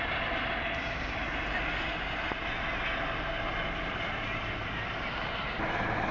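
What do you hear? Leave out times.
Military helicopter flying past low.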